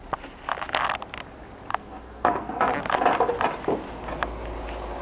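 Irregular knocks, clicks and scraping of roof tiles and boots on roof battens and laid tiles, busiest about two and a half to four seconds in. A steady low hum comes in after about four seconds.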